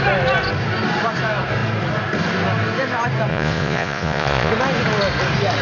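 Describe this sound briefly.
Live sound of a basketball game: the ball bouncing on a wooden court amid indistinct voices of players and spectators.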